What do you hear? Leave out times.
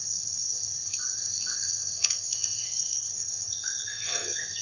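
Tropical rainforest insect chorus: a steady high-pitched shrill.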